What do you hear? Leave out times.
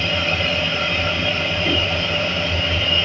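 A steady mechanical hum and whir, holding several steady tones over a low drone, unchanging throughout.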